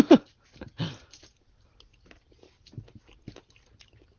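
Person eating coffee ice cream with crunchy chocolate chips: soft chewing and scattered small mouth clicks. A short voiced sound, the tail of a spoken word, comes right at the start and is the loudest thing.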